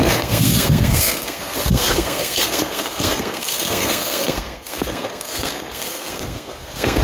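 Footsteps through dry, tall grass, with rustling and irregular low bumps from movement and handling. One louder thump comes about one and a half seconds in.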